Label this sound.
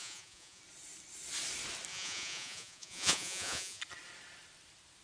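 breathing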